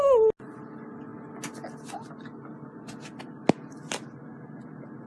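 A domestic cat's long yowl, falling in pitch, cut off abruptly after about half a second: the cat is crying while its claws are clipped. Then a faint steady room hum with a few scattered clicks and taps, one sharper click near the middle.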